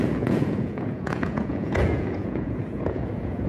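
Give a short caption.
Aerial fireworks shells bursting in a display.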